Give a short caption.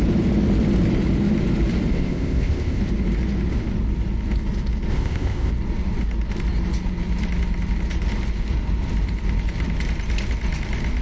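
Cabin sound of a Boeing 737-800 landing on a wet runway: a steady low rumble of engines and airflow.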